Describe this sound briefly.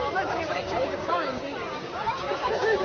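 Chatter of people in a crowd: several voices talking at once, with no clear words.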